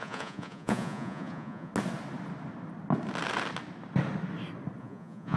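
Aerial fireworks display: five sharp bangs about a second apart, each trailing off in a fading rumble.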